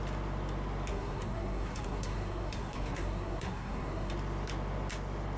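Lock pick clicking against the pins of a Corbin five-pin cabinet lock during single-pin picking: a dozen or so sharp, irregular metal ticks, the loudest about four and a half seconds in, over a steady low hum.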